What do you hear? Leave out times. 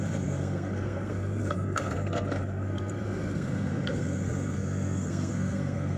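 Hitachi mini excavator's diesel engine running steadily under load while it digs, with scattered knocks and scrapes of the bucket in soil and stones.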